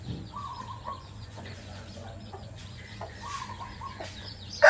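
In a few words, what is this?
chicken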